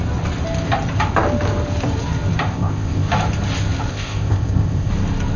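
Yakitori skewers sizzling on a grill, with scattered crackles and pops as the grill flares up, over a steady low hum.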